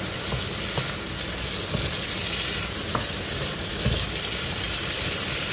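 Diced pork sizzling in oil and the water it has released, in a non-stick frying pan, as a wooden spoon stirs it, with a few light knocks of the spoon against the pan.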